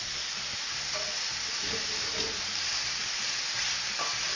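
Sliced carrots, potatoes, chorizo and button mushrooms sautéing in hot oil in a pot, a steady sizzle, while a spoon stirs them.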